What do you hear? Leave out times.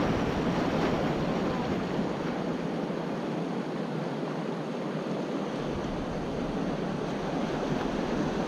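Whitewater rapids rushing around a kayak, heard from the boat as a loud, steady rush of churning water.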